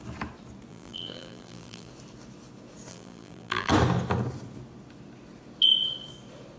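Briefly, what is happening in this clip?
Hands handling small plastic toy pieces and crumbling moldable play sand.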